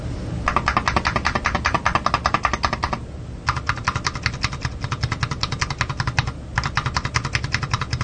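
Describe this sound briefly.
Fast typing on a mechanical keyboard with vintage Alps Salmon switches and Apple Extended Keyboard II keycaps: dense rapid key clicks in five runs separated by short pauses.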